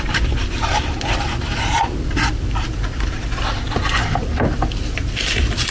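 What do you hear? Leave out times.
Cardboard and paper being worked by hand: uneven rustling, crinkling and tearing, with scattered sharp clicks and taps.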